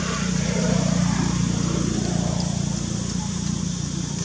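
A motor engine running: a low steady hum that swells about a second in and slowly eases off, over a steady high hiss.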